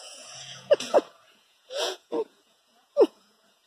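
A handful of short, breathy vocal sounds, brief and separate, a couple of them falling in pitch, scattered over a few seconds.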